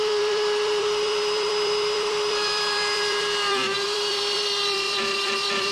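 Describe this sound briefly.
Ryobi cordless trim router starting up and spinning up to a steady high whine.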